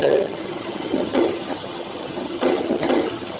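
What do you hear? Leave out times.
A metal kitchen utensil clinking and knocking against cookware, about six sharp strikes at uneven intervals, each with a short ring.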